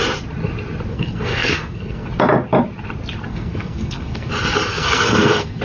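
Ramen noodles being slurped in three long, hissy draws, the last lasting about a second. A couple of sharp clicks of utensils on the dishes come about two and a half seconds in.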